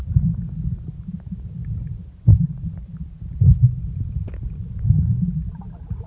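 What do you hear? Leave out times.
Muffled low rumble of water moving around an underwater camera.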